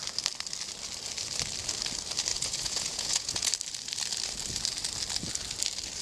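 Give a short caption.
Wildfire burning through dry grass and young pines, crackling with a dense run of sharp pops over a high hiss.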